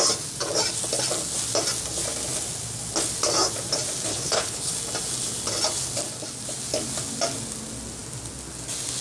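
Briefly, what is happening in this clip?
Vegetables and rice stir-frying in a wok: a steady sizzle, with spells of a metal utensil scraping and clacking against the pan. Between the spells are quieter stretches of plain sizzling.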